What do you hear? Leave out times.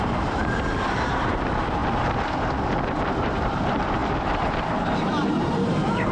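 Suspended roller coaster train running through its turns, heard from the rider's seat: wind rushing over the microphone and a steady low running hum from the train, with riders' shouts and squeals rising and falling throughout.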